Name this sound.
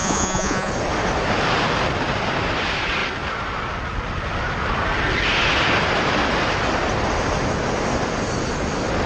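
wind noise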